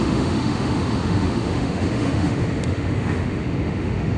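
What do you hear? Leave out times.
Electric locomotive of class EP07 hauling a passenger train past along the platform.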